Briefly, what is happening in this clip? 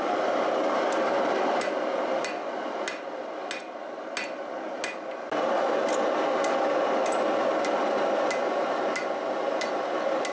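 Light taps and clinks of steel on steel as a red-hot bar is hammered and bent over an anvil horn with tongs: many faint, sharp, irregular strikes with a short high ring.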